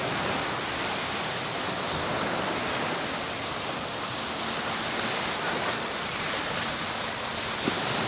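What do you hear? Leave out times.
Ocean surf: waves breaking and washing up on a beach.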